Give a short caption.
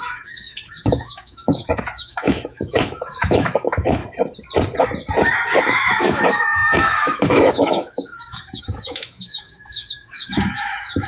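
A kitchen knife chopping eggplant on a plastic cutting board in sharp, irregular knocks.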